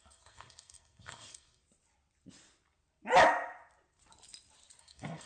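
A Doberman and a brindle puppy play-fighting, with scattered short scuffling sounds and one loud bark about three seconds in.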